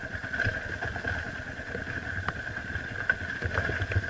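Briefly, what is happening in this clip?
Dirt bike engine running at low, fairly steady revs while riding up a rocky trail, with frequent short knocks as the bike jolts over the rocks.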